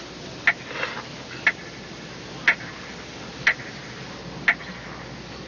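Quiz-show clock ticking once a second, six sharp ticks, counting down the time left to answer.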